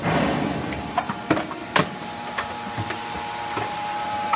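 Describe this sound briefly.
Enerpat T125 three-ram scrap metal baler running: its hydraulic power unit gives a steady hum of several tones. Scattered sharp clicks and knocks sound over it.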